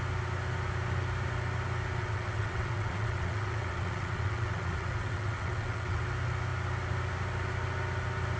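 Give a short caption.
A steady low hum with a few faint steady tones above it, unchanging throughout.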